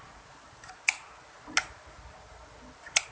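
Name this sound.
rooster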